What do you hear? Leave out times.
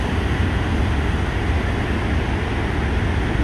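Heavy surf on a sea churned up ahead of a typhoon, waves breaking and washing in continuously and swelling louder now and then. Strong wind buffets the microphone as a deep rumble underneath.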